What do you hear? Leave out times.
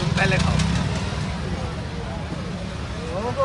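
Steady low rumble of street traffic, with faint snatches of people talking over it.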